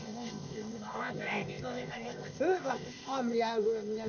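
Batter-coated potato chops (aloo chop) sizzling as they deep-fry in a large wok of hot oil, with someone talking over the frying.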